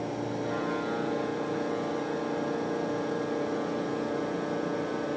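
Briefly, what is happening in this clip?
Tormach 1100MX CNC mill's spindle running with a steady whine.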